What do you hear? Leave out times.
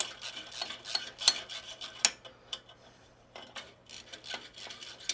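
Socket wrench turning the screw of a hose clamp on a motorcycle exhaust heat shield, loosening it.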